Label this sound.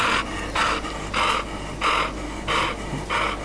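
dog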